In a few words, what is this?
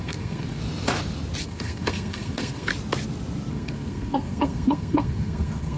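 chicken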